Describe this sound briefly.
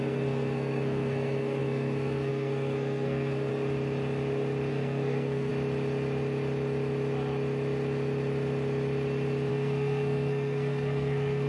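Oshkosh heavy truck's diesel engine running hard under heavy load, pulling trucks up a hill, with a loud, steady pitch that holds constant throughout.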